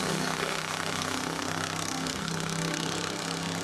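A restored wooden mahogany speedboat's engine running at speed, a steady drone with slight shifts in pitch, over the hiss of water and spray from the hull.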